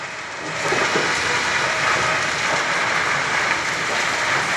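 Steady rushing, crackling noise of a large fuel fire: a tanker truck burning on a bridge, with burning fuel pouring down from the deck. It grows louder about a second in and then holds even.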